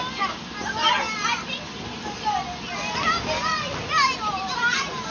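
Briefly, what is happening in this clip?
Several children's voices chattering, calling and squealing over one another.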